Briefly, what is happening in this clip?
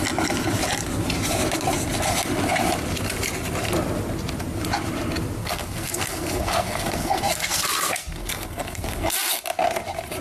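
Nylon zip ties being fastened and handled around cables on a metal TV mount bracket: irregular clicking and rustling.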